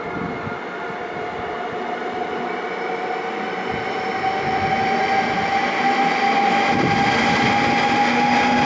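Two electric locomotives coupled together approach and pass close by along the platform, getting steadily louder. The rolling noise carries several steady whining tones from the locomotives.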